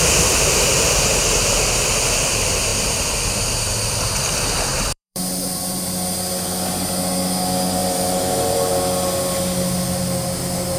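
Mako boat's outboard motor running at speed as the boat passes, engine and wake rush fading as it pulls away. After a cut about five seconds in, a steadier, more distant engine drone with a steady hum.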